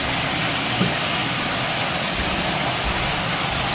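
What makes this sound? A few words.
background noise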